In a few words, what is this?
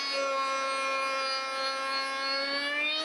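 router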